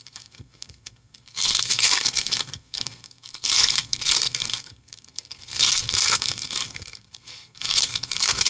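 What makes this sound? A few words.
card pack wrapper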